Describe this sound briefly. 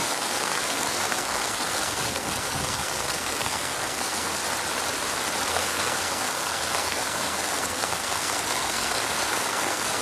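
Steady heavy rain falling on a wet, water-covered surface: a dense, even hiss of drops.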